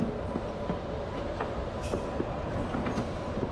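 Electric go-kart running along an indoor track: a steady rolling rumble and hiss with a faint constant whine and a few light clicks.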